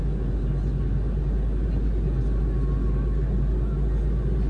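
Steady, loud rumble of an airliner on its landing approach, engine and airflow noise heavy in the low end, heard from inside the cabin.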